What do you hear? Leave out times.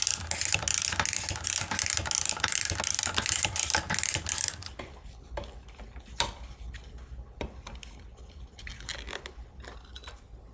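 A hand-cranked pasta machine's rollers turning with a steady hiss. Later, a red manual side-cutting can opener is turned around a tin can.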